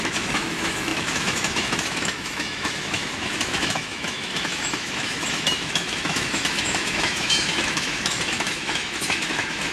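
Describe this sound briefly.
Freight train rolling past, its wheels clicking steadily over the rail joints.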